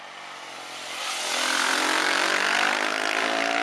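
Rally motorcycle's engine approaching at speed, growing steadily louder to a peak about two to three seconds in, then fading as it goes by.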